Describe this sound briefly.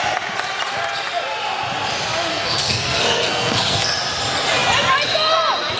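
Basketball being dribbled on a hardwood gym floor during a game, mixed with the shouts and chatter of players and spectators in a large hall.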